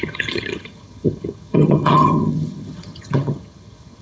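A man sipping a fizzy drink from a can, with slurping in the first second. About two seconds in there is a short hum or grunt from his throat, and near the end a soft knock as the can is set back down on a wooden table.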